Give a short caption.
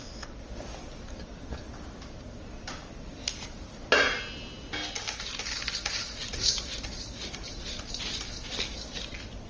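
Sauce being mixed in a stainless steel bowl: a wooden spoon scraping and knocking against the metal, and liquids such as soju and starch syrup pouring and dripping onto thick red chili paste. The sounds come as scattered clicks and short rustling spells.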